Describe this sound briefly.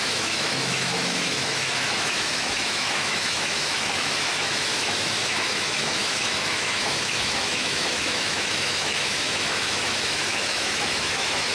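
Automatic cap lining machine running, heard as a loud, steady, even hiss with no clear rhythm.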